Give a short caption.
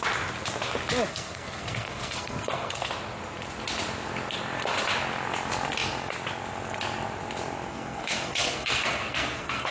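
Dry brush snapping and crackling in irregular sharp cracks.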